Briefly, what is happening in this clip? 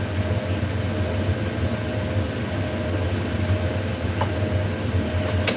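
Spatula scraping and knocking against a nonstick frying pan as stir-fried cabbage and noodles are scooped into a bowl.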